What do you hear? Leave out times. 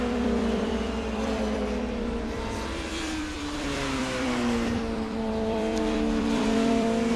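Racing touring-car engines revving up and down through gear changes, the pitch repeatedly climbing and dropping, with several cars' engine notes overlapping.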